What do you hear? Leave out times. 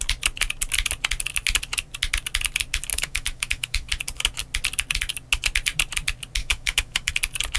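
Continuous fast typing on a GMMK Pro keyboard with Glorious Raptor clicky switches and Glorious Polychroma keycaps.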